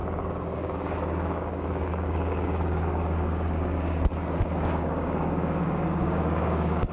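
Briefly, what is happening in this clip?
UH-60 Black Hawk helicopter flying by.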